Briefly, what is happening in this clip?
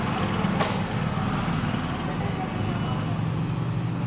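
Steady background noise and low hum.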